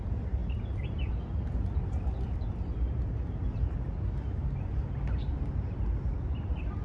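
A few short, scattered bird chirps over a steady low rumble of outdoor background noise.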